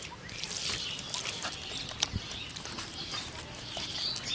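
A hand kneading and mixing wet, oily grain bait on a steel plate: soft squelching of the grains with small scattered clicks, and one sharp click about two seconds in.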